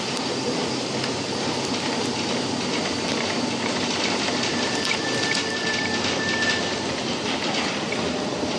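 Budapest line 2 tram running along its track: a steady rolling rumble with scattered light clicks from the wheels and rails, and a faint high whine for a couple of seconds midway.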